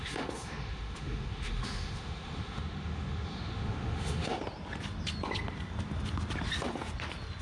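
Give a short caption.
Tennis ball struck again and again by rackets in a baseline rally, opened by a serve.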